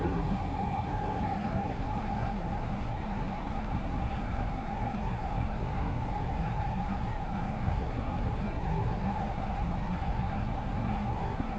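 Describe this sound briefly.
Inside a route bus under way: steady low engine hum and road noise through the cabin.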